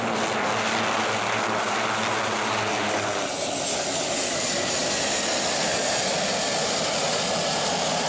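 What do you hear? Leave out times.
Pilatus PC-12 single-engine turboprop taxiing on the runway: steady propeller drone under a high turbine whine.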